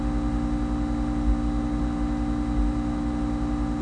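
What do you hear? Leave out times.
Steady electrical hum on the recording.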